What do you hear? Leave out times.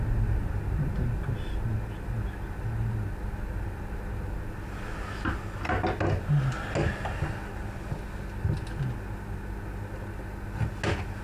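Scattered sharp clicks and knocks of plastic parts of a car's climate control unit being handled and pried apart, coming in a few clusters over a steady low hum.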